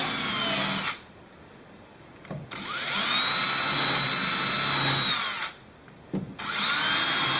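DeWalt power drill boring clearance holes in a G10 handle scale in three short runs, its motor whine rising in pitch as the trigger is squeezed and falling as it is let go. There are small clicks in the pauses between runs.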